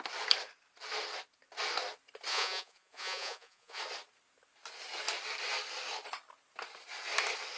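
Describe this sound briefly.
Hairbrush strokes through long hair.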